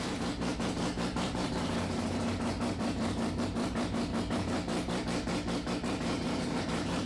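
Mazda 13B two-rotor rotary engine idling steadily with an even, pulsing exhaust note, left running to come up to operating temperature.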